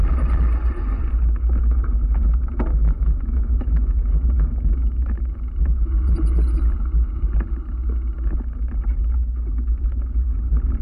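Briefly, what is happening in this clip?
Bicycle tyres rolling over a gravel and dirt forest track, rattling over the rough surface under a heavy low rumble, with a few brief high chirps.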